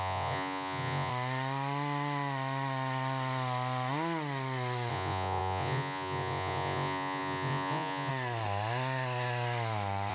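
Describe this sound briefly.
Solo by AL-KO 652 two-stroke petrol chainsaw at full throttle cutting through a thick log. The engine note sags and recovers again and again as the chain loads up in the wood.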